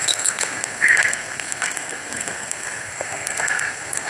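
Glass bangles clinking in short, sharp clicks as they are handled and slid onto a wrist, with a single short bird call about a second in.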